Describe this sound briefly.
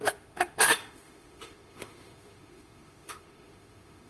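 Handling noise from a USRP B210 radio in its small enclosure being picked up off a desk and turned over in the hands: a run of light clicks and knocks.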